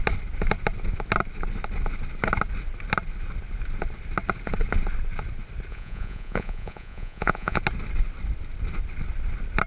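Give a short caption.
Mountain bike rolling over a rough dirt and gravel trail: irregular rattles and knocks from the bike over bumps above a steady low rumble of the tyres.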